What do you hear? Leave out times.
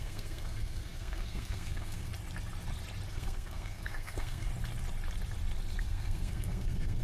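Naan puri deep-frying in hot oil in a kadai: a faint, steady sizzle with light crackles, over a low hum.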